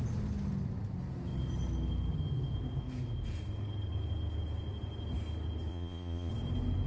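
Inside a 2013 New Flyer XDE40 diesel-hybrid bus (Cummins ISL9 engine, Allison hybrid drive) under way: a low drivetrain drone that shifts in pitch, with a steady high-pitched whine from about one and a half seconds in and a few brief rattles around the middle.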